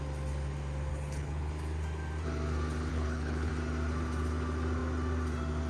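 Kubota KALWEY KR220 two-row rice combine's diesel engine running steadily under load while the machine cuts rice as it crawls forward on its tracks.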